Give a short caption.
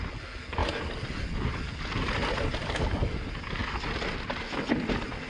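Mountain bike descending a rough dirt and rock trail at speed: tyres rumbling over the ground with constant clattering knocks from the bike's chain and frame, and wind buffeting the microphone.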